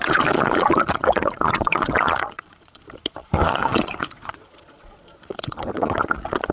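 Water splashing and gurgling around the camera as a spearfisher dives beneath the surface, then churning bubbles underwater. It comes as three loud stretches of crackling water noise: a long one at first, then shorter bursts near the middle and the end, with quieter gaps between.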